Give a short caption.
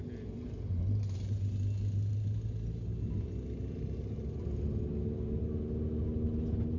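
A vehicle engine running steadily.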